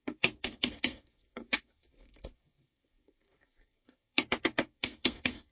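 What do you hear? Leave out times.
Steel bench chisel cutting and levering waste out of a mortise in beech.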